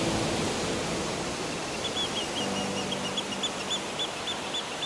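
Sea surf washing over rocks: a steady rush of water. From about two seconds in, a row of short high chirps repeats several times a second.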